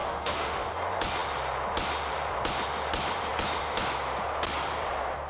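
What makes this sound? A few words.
pistol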